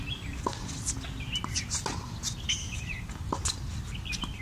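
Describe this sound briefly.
Tennis balls struck by racquets and bouncing on a hard court during a baseline rally.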